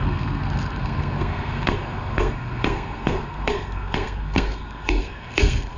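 Wooden mallet handle tapping the crown of a piston nine times, about two taps a second, driving it through a ring compressor into a Honda D16A cylinder bore. The taps are sharp and short, and the piston rings slide into the bore as the piston goes down.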